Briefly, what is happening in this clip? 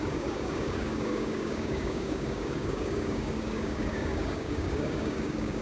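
Heavy vehicle running steadily: a low rumble under a steady hum.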